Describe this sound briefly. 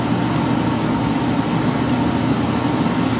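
Steady low hum with a constant hiss, unchanging throughout: background room noise.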